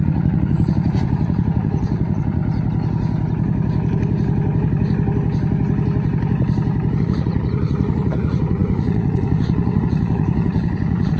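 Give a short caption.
A motor vehicle's engine running steadily at a constant speed, a continuous low drone with an even pulsing.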